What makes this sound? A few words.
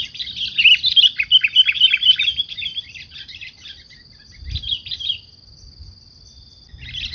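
bulbul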